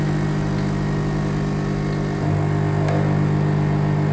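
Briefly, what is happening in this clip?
Dr.coffee H10 automatic coffee machine frothing and dispensing milk: its pump and frother run steadily with a whine.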